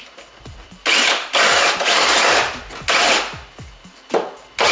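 Cordless drill run in several short bursts, starting about a second in, as it bores a hole to size through a gel-coated race fairing.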